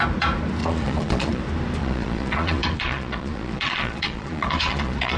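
Hand tools clinking and tapping against metal under a truck: irregular clusters of short, ringing metallic clicks as a bolt is worked on, over a steady low hum.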